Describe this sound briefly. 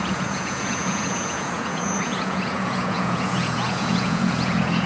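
E-flite Leader 480 electric RC plane flying past.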